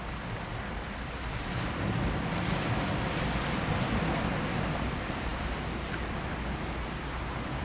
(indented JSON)
{
  "title": "南福村, Hsiao Liouciou Island - Sound of the waves",
  "date": "2014-11-01 14:16:00",
  "description": "Waves and tides\nZoom H2n MS +XY",
  "latitude": "22.32",
  "longitude": "120.36",
  "timezone": "Asia/Taipei"
}